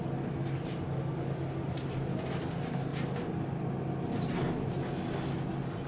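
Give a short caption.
ThyssenKrupp hydraulic (oildraulic) passenger elevator riding up: a steady mechanical hum from the running pump unit.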